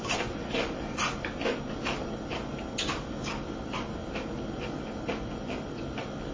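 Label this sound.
chewing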